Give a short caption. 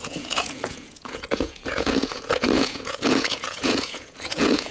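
Chunks of carbonated ice bitten and chewed close to the microphone.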